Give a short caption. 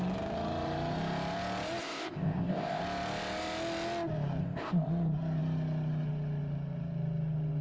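1965 Ford Mustang's 289 V8 through full-length headers, an X-pipe and Black Widow Venom 250 mufflers, pulled hard through the gears of a four-speed manual.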